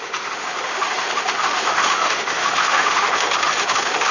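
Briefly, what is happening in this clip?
Small engine running with a rapid, even mechanical clatter.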